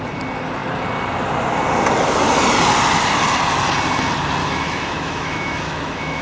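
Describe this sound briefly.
Heavy-lift site machinery running with a hum while a warning beeper repeats evenly, as portable hydraulic jacks lift a light rail car off a freight flatcar.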